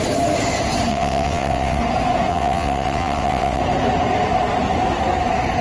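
N700A Shinkansen train pulling out along the platform: a steady rolling rumble with a steady whine.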